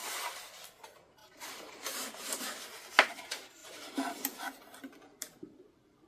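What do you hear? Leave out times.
Packaging being handled during an unboxing: irregular rustling and scraping.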